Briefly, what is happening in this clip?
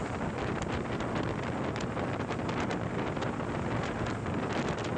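Wind noise on the microphone while riding a classic 50 cc moped, with the moped's small engine running steadily underneath as a low hum.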